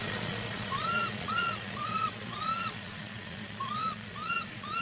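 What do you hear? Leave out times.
Baby long-tailed macaque crying in a string of arched whimpering calls.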